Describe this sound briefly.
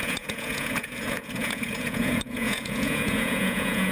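Pro Buggy off-road race car engines revving hard, pitch climbing and dropping through gear changes as the buggies race past.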